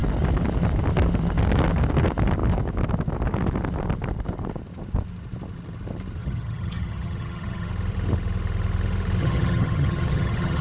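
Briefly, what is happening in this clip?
BMW F800R's parallel-twin engine running while riding, with wind buffeting the microphone.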